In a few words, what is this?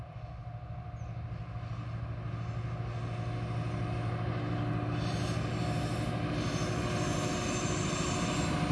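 freight train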